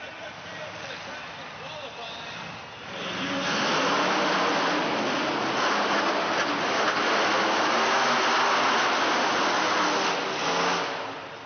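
Monster truck engines at full throttle for about eight seconds as two trucks race side by side over rows of crushed cars. Lower engine rumble comes before and after the run.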